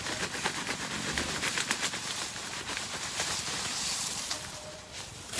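Leaves and plant stems rustling and crackling as someone handles vegetation, with many small clicks and one louder snap near the end.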